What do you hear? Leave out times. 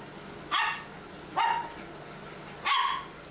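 A dog barking in play.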